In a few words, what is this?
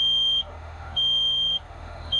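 excavator alarm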